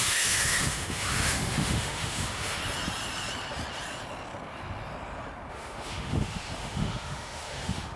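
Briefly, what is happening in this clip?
Wind buffeting the microphone, with an XTM Rail 1/8-scale brushless RC buggy driving on loose sand.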